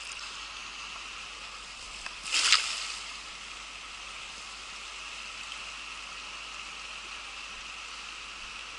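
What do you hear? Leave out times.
Steady rush of a shallow river running over stones.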